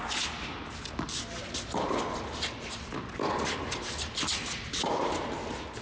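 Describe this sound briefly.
Tennis ball struck back and forth by rackets during a doubles rally on an indoor hard court.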